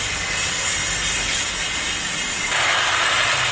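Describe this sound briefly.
Tri-ang/Hornby 00 gauge model trains running along the track: a steady mechanical running sound from the locomotives' motors and wheels.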